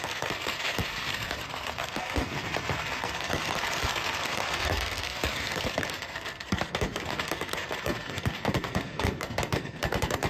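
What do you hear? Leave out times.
Firecrackers packed into a burning Ravana effigy going off in a rapid, irregular string of sharp cracks and bangs.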